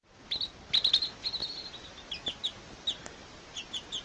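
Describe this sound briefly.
Baby chicks peeping.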